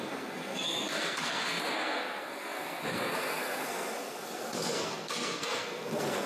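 Skateboard wheels rolling on a smooth concrete floor, broken by several sharp clacks and thuds of the board hitting the ground.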